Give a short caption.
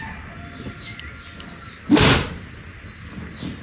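A thin wooden stick beating a heap of raw wool to loosen and fluff it.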